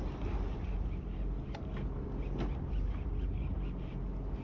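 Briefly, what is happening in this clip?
Steady low hum of a charter fishing boat's engine running, mixed with wind buffeting the microphone.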